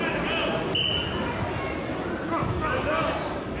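Spectators and coaches chattering and calling out in a gym during a youth wrestling match, with a short high squeak about a second in.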